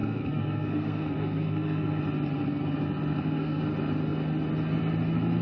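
Snowmobile engine running at a steady cruising speed during a trail ride, a constant hum with no change in pace.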